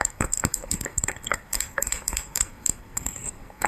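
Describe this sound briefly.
Small metal earrings handled close to the microphone: a quick run of sharp little clicks and taps with a high metallic ring.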